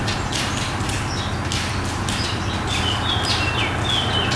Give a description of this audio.
Au bord de la RD 991 dans la côte de Groisin passage de groupes de skieuses à roulettes sur la bande cyclable, bruits de bâtons .